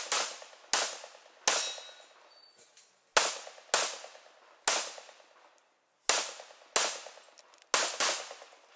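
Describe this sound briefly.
Pistol shots fired in quick strings, often in pairs, about twenty in all with short pauses between strings. Each shot has a brief ringing tail.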